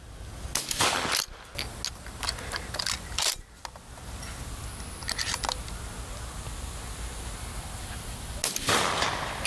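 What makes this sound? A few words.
shotgun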